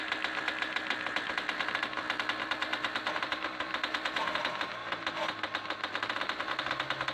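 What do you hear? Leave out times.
MTZ-50 tractor's petrol starting engine (PD-10 pony motor, a single-cylinder two-stroke) running steadily after being pull-started with a cord, with a fast rapping beat.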